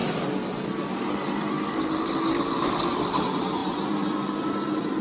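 Steady traffic and engine noise heard from inside a vehicle's cabin, with a couple of faint clicks near the end.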